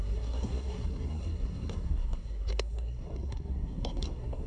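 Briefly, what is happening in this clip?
Car running, heard from inside the cabin.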